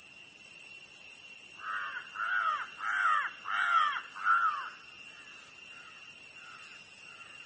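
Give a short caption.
Crows cawing in runs of harsh calls.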